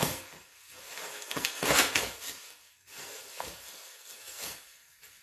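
Bubble wrap crinkling and rustling in irregular bursts as it is pulled off a cast prop pistol, loudest about one and a half seconds in and dying down near the end.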